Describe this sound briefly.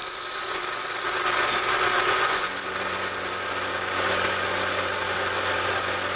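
Milling machine spindle running with an end mill roughing out a pocket in a metal plate: a steady whine throughout. Stretches of cutting noise come as the table is fed.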